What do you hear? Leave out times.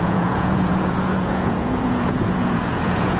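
Road traffic passing close by: a steady mix of car engines and tyre noise, with a low engine hum held under it.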